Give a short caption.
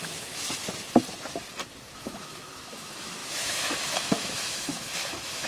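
Scattered knocks and clatter of longline fishing gear being handled in a small boat.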